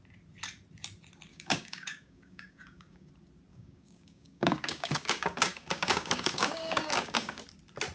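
Clear plastic toy packaging being handled and pulled apart, crinkling and crackling: a few separate clicks at first, then a dense run of crackling about halfway through and another short burst near the end.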